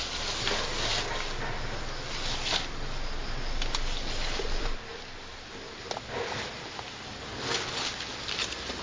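Crackling and rustling of dry leaves and sticks as a woven basket and things beside it are handled on the forest floor, with birds calling around.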